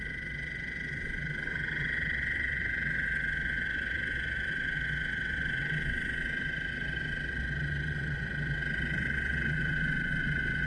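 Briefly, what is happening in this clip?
Bedini SSG self-oscillating motor running, its magnet rotor spinning past the pulsed coil: a steady high-pitched whine that wavers slightly in pitch, over a low hum.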